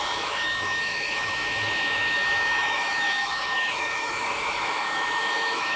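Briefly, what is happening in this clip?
Hand-held hair dryer running steadily, blowing air to spread acrylic paint across a canvas. A constant high whine rides over the rush of air.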